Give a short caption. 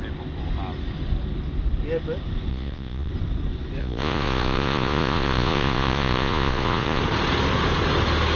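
A large vehicle engine running steadily with a low hum.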